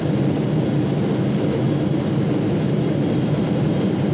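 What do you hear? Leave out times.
Jet airliner's turbofan engine and rushing airflow heard inside the cabin at a window seat beside the engine: a loud, steady roar that stays the same throughout, with a faint high whine above it, on descent.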